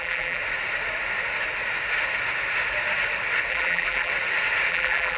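Fast-flowing floodwater churning around an obstacle, a steady rushing of water.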